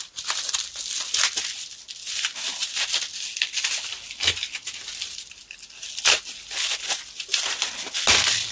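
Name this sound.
packaging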